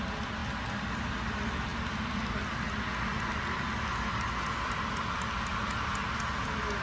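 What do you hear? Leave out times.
HO scale model freight train rolling along the track, a steady rumble of its tank cars' wheels on the rails.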